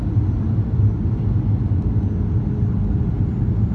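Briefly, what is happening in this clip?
Aircraft cabin noise in flight: a loud, steady rumble of engines and rushing air, with a faint held hum above it.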